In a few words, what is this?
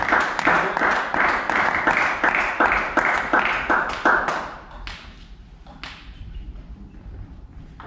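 clapping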